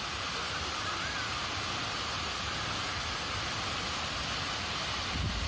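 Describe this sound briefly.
Tall mountain waterfall (Tác Tình Falls) pouring in a steady rush of falling water.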